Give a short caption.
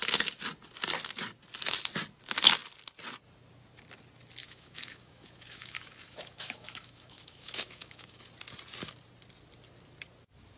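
Hands squeezing, poking and stretching slime: dense crackling and popping clicks, with bursts of sticky crunching as the slime is pulled and pressed.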